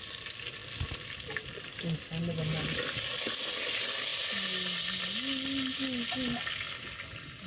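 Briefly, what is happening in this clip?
Hot oil sizzling and frying in a metal pot over an open wood fire.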